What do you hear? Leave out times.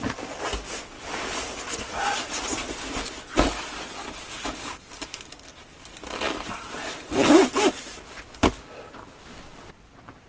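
Rustling of a padded jacket and a zipper being pulled, among scattered knocks and handling noises.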